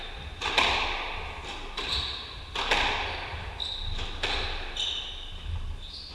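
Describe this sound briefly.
A squash rally: the ball cracking off rackets and the court walls, each hit ringing in the enclosed court.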